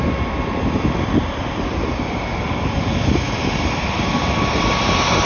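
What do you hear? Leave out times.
Twin-engine jet airliner on its takeoff roll at takeoff thrust.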